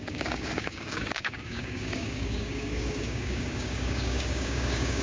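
A motor vehicle's engine running on the street, a low rumble that grows steadily louder from about two seconds in. A few sharp clicks come in the first second and a half.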